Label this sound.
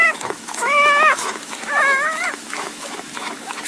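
puppy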